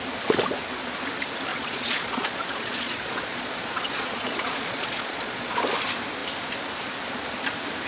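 Shallow rocky jungle stream flowing steadily. A few brief splashes and scuffs come from bare feet wading through the shallows and stepping up onto the boulders.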